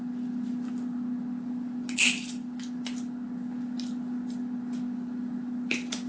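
Small clicks of work on a multi-wire harness connector with a small hand tool. One sharp click about one and a half seconds in and another near the end stand out over a steady low hum.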